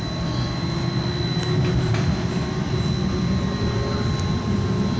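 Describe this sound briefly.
Low rumble of a Brookville Liberty modern streetcar running along its track, heard from inside the car.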